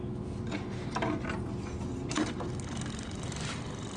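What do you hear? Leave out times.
Small motor of a battery-powered fluttering butterfly cat toy humming steadily.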